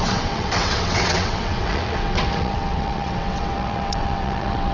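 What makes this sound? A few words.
metro train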